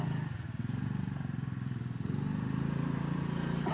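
Motorcycle engine running at low speed, louder from about two seconds in.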